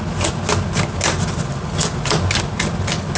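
Tarot cards being shuffled by hand: a string of irregular, sharp card clicks and flicks.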